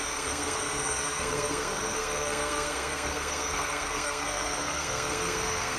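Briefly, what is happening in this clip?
Quadcopter drone flying overhead, its propellers giving a steady buzzing whine.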